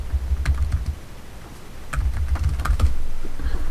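Typing on a computer keyboard: light, irregular key clicks over a low rumble.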